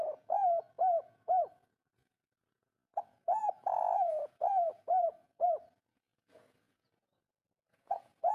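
Spotted dove (tekukur) singing its 'kuk 3' coo: three phrases about four and a half seconds apart. Each phrase is a long drawn coo followed by a few short, falling coos.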